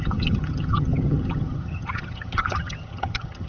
little mics placed amongst the boards of bridge